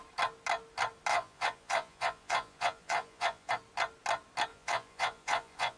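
A metronome click track ticking steadily, about three clicks a second, before the band starts playing.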